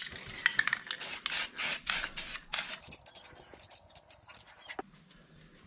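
Rust-Oleum aerosol spray-paint can spraying in a quick series of short hisses for about three seconds, then fewer, fainter bursts. A single sharp click comes about four and a half seconds in.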